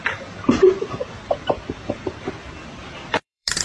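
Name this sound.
parrot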